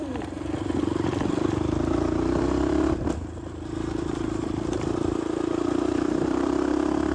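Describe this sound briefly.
Motorcycle engine heard from on board on a dirt road.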